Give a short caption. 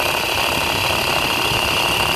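Air Hogs Twin Thunder toy RC helicopter's electric motor and tandem rotors spinning at full throttle with a steady high whine and buzz.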